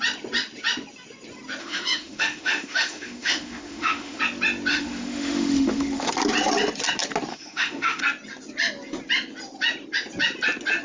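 An animal's short high calls repeating rapidly, about three to four a second, with a short break near the middle. About six seconds in, a louder burst of scraping and clicking lasts about a second.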